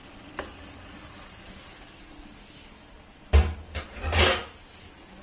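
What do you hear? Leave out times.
Spatula stirring vegetables in a frying pan over a faint sizzle.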